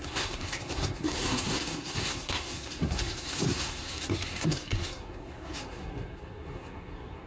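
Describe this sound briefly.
Hands opening a cardboard box.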